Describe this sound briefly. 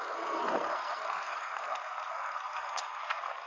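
Steady rolling noise of a bicycle riding on pavement, with a few light clicks and rattles.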